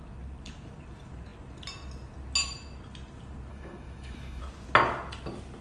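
Metal spoons clinking against ceramic soup bowls a few times, one clink ringing briefly, with a louder knock about four and a half seconds in.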